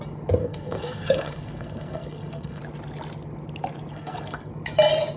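Water poured from a steel bowl into a steel mixer jar of yogurt and spices, splashing loudest about five seconds in. A couple of light knocks of steel utensils come earlier, over a steady low hum.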